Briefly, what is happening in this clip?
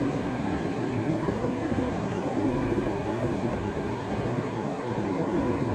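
Steady rushing noise of wind buffeting the microphone, mixed with the sea breaking on the shore.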